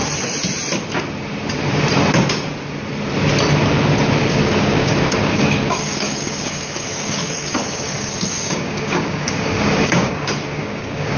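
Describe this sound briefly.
Automated pneumatic assembly machine feeding metal bellows discs along its track: steady mechanical running with many small clicks.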